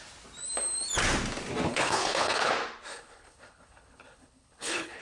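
A door shuts about half a second in and an electric skateboard falls off its wall rack with a loud crash that lasts a couple of seconds, knocked down by the jolt of the door closing.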